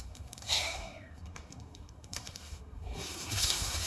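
A child's fingers picking and scratching at cardboard packaging, with scattered small clicks and scrapes. A short breathy vocal sound, like a gasp, comes about a second in, and a faint voice near the end.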